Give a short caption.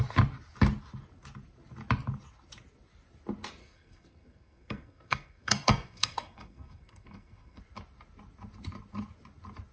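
Star-head (Torx) screws being undone from a plastic power-tool battery case with a folding star-key set: irregular small clicks and short scrapes as the key turns in the screw heads and the case is handled.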